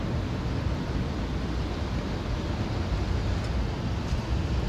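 Steady city street traffic noise: cars running and passing at an intersection, a low, even rumble with no single standout event.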